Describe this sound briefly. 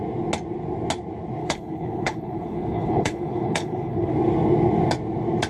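Hand hammer striking red-hot scythe-blade steel on an anvil, forging it out.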